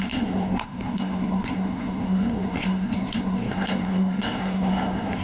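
A Shih tzu eating dry kibble from a stainless steel bowl: irregular light crunches and clicks, several a second, with one sharper click about half a second in, over a steady low hum.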